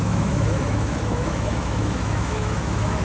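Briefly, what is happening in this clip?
A small boat's engine running with a steady low drone, with wind and water noise.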